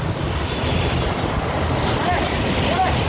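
Steady low rumble of outdoor street background noise, with faint voices about two and a half seconds in.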